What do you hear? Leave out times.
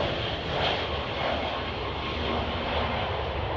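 Jet engines of a twin-engine Airbus A330 airliner on the runway.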